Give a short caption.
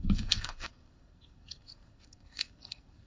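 Hands kneading and squeezing clear slime mixed with purple eyeshadow and glitter: dense, irregular sticky clicks and pops.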